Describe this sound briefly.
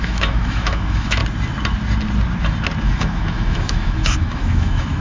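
Light, irregular metallic clicks of a nut being threaded by hand onto a small engine's carburetor mounting stud, over a steady low rumble.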